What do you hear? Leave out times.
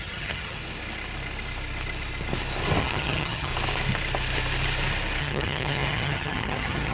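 Isuzu D-Max's 1.9-litre common-rail diesel engine running low and steady as the pickup crawls slowly, with loose gravel and stones crackling and crunching under the tyres.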